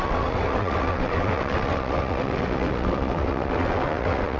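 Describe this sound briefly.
Boeing 777-200ER's twin Rolls-Royce Trent jet engines at takeoff thrust during the takeoff roll.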